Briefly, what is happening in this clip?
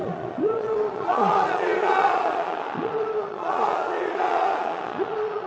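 A large football crowd of home ultras chanting in unison.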